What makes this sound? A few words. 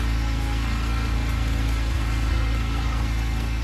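pressure washer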